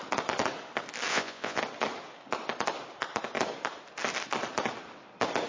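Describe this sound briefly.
Consumer firework cakes going off: rapid, dense crackling bangs of aerial shots.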